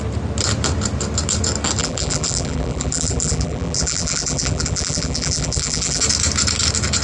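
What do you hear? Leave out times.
Steel burnisher rubbed in quick back-and-forth strokes over a sterling silver filigree pendant, a steady scratching that polishes the pickled, white silver to a shine.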